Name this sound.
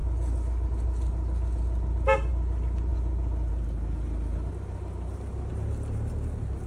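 car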